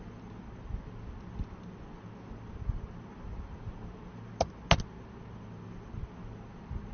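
Two sharp clicks of computer keyboard keys, about a third of a second apart, as a two-digit value is typed in. Faint steady hiss with a few soft low knocks runs underneath.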